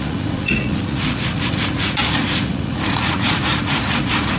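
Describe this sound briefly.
Grilled cheese sandwiches sizzling faintly in a nonstick frying pan over a steady low hum, with three light clicks and taps as a hand handles the sandwiches in the pan.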